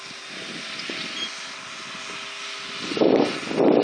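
Model airplane's motor and propeller flying high overhead: a faint, steady drone with thin held tones. Two loud short bursts break in near the end.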